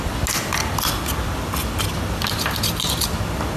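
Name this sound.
toothbrush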